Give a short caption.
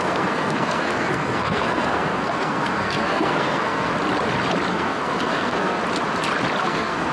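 Steady rush of water through a Class II river rapid, heard from a kayak, with occasional short sharp splashes or knocks against the hull.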